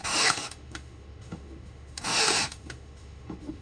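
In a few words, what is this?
nail gun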